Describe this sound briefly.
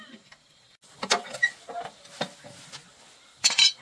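A few scattered metallic clinks and taps of loose steel parts being picked up and set down on concrete.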